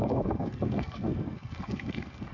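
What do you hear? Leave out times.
Seawater sloshing and lapping in a narrow rock crevice, coming in uneven surges, with wind buffeting the microphone.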